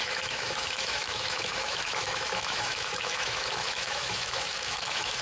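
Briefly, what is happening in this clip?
Sliced garlic, freshly rinsed, frying in a generous amount of hot oil in a wok. It makes a steady sizzle, thick with fine crackling, while it is stirred with long wooden chopsticks.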